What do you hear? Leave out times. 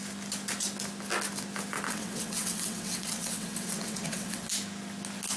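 Origami paper being folded and creased by hand.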